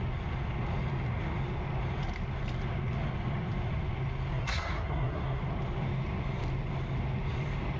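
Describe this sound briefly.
Steady rush of wind and tyre roar from a road bicycle descending fast.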